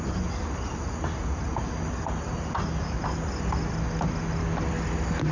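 Footsteps on a raised walkway, short hard clicks about two a second, over a steady high drone of insects.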